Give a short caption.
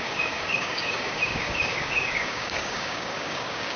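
Outdoor garden ambience: a steady hiss with birds chirping.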